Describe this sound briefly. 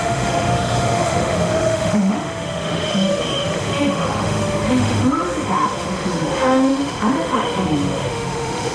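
Inside a London Underground 1992 Stock train car: steady running noise of wheels on rails.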